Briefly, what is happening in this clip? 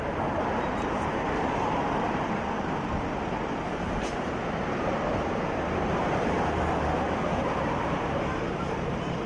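A car engine idling close by under a steady street noise, with indistinct voices of a crowd around it.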